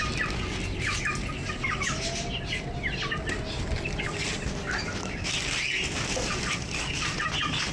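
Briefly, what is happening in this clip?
Hens clucking and flapping their wings as they are let out of their coop, with a few sharp knocks.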